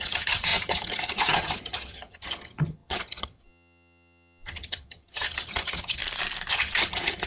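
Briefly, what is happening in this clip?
Foil trading-card pack wrappers being torn open and crinkled by hand, in two bouts of dense crackling with a silent pause between.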